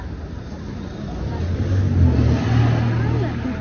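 A car driving past close by, its engine hum and tyre noise swelling to a peak about halfway through and then easing off, with people talking nearby.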